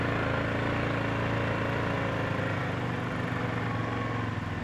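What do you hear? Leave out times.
Small engines running steadily at low speed: the ATV carrying the camera runs close by, and a child's Honda 50 dirt bike, a small single-cylinder four-stroke, runs ahead of it.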